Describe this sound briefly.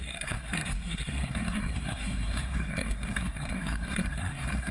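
Wind buffeting a bike-mounted GoPro, mixed with the rumble and rattle of a BMX bike rolling fast over a dirt track, steady with irregular bumps throughout.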